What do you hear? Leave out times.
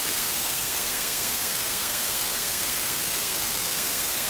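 Steady white noise hiss, even and unchanging.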